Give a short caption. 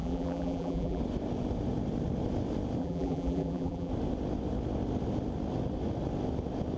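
Dirt-style motorcycle engine running at a steady cruise, its note drifting slowly up and down with small throttle changes, under heavy wind rush on the helmet-mounted microphone.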